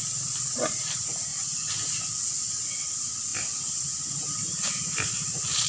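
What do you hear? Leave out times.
A native pig rooting and feeding in dry leaf litter.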